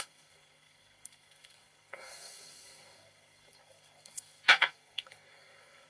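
Small handling sounds as a length of silver fly-tying wire is taken off its spool: a single click, a soft rustle of about a second, then a loud cluster of sharp clicks about four and a half seconds in, followed by a few fainter ticks.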